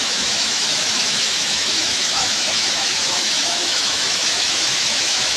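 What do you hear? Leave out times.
Five Falls waterfall at Courtallam (Kutralam), a steady, unbroken rush of falling water.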